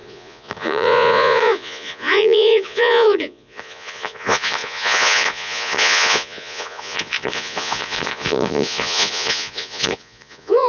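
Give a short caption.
A person's voice making wordless vocal sounds in several short stretches.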